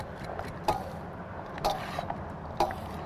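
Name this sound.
mixing bowl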